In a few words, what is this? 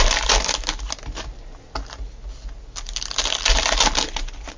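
card pack wrapper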